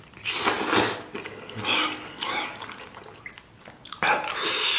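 A man biting, sucking and chewing skin and meat off a braised pork trotter held in his hands, in four bursts with short quiet gaps between them.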